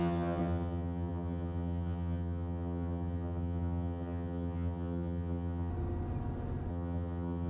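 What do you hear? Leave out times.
A DB Regio diesel railcar at a station platform, its engine running with a steady hum of several held tones.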